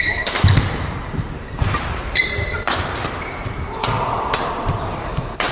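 Badminton rally: racket strings hitting the shuttlecock several times, about a second apart, with shoes squeaking on the wooden court floor.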